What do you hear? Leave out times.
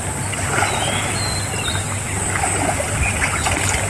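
Water buffalo moving through a muddy pond, the water lapping and sloshing around their bodies with scattered small splashes, over a steady high-pitched drone.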